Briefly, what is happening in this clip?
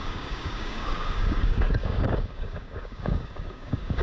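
Water splashing and rushing close around a surfboard as a small wave is paddled for, ridden through whitewater and washes into the shallows.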